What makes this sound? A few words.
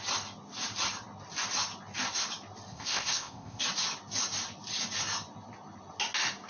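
knife chopping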